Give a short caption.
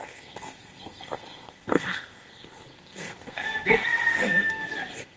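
Pigs grunting a few times.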